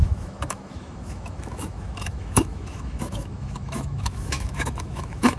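Tin snips cutting thin copper downspout: irregular sharp metallic snips and clinks, with a low thump right at the start.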